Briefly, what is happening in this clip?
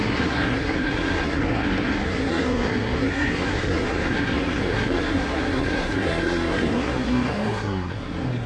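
Bajaj Pulsar NS200's single-cylinder engine pulling under load on an uphill road.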